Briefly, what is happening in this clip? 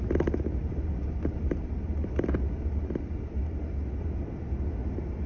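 Vehicle driving over a gravel road: a steady low drone of engine and tyres, with a few short knocks from bumps along the way.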